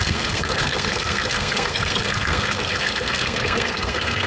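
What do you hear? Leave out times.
Water running steadily from a hose, trickling and splashing.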